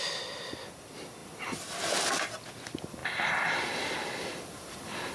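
A person breathing audibly close to the microphone: several drawn-out, noisy breaths, the loudest about two seconds in.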